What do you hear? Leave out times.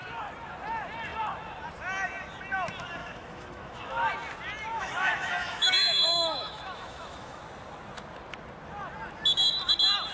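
Referee's pea whistle blown in five short blasts, spread through the stretch, over the shouting voices of youth footballers.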